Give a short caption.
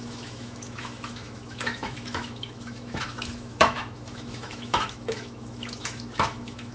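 Hands mixing wet ground raw meat in a deep stainless steel stockpot, with knocks and clicks against the metal pot.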